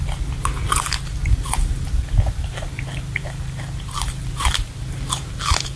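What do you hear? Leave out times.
Wallaby biting and chewing kernels off a hand-held cob of sweet corn: a string of irregular, short, crisp crunches.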